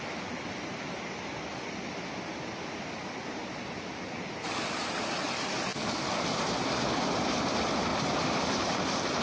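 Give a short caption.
Steady rush of water from the Manavgat Waterfall at a much-reduced flow with the dam gates closed, a single jet spilling from the rock ledge into the pool.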